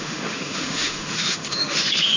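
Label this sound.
birds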